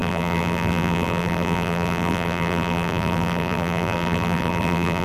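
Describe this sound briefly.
Borehole drilling rig running steadily while drilling: a loud, even engine drone with a constant high whine over it.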